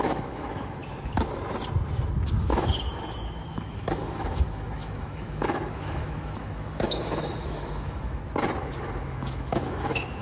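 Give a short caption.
Tennis rally on a hard court.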